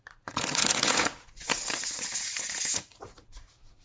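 A tarot card deck being shuffled by hand in two runs of rapid card flutter, the first about a second long and the second slightly longer, with a short break between.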